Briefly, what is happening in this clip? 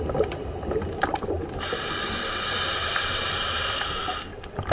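Underwater sound picked up by a camera on the seabed: a steady low rumble with scattered sharp crackling clicks.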